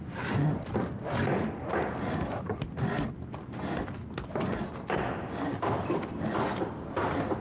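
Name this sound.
knocking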